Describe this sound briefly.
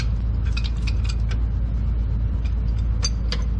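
Metal tools and gas pipe fittings clinking and tapping while a gas line is connected, in scattered sharp clicks with several busier clusters, over a steady low rumble.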